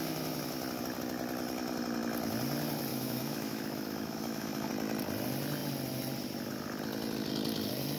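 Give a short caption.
Two-stroke Stihl chainsaw coming off a cut and dropping to a steady idle.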